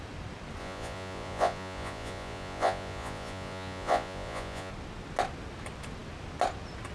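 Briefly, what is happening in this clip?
Daisy PowerLine 901 multi-pump air rifle being pumped.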